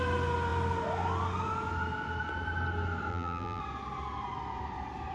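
Fire engine siren wailing: one long rise about a second in, then a slow fall in pitch, growing fainter as the engine drives away, over the low rumble of the truck.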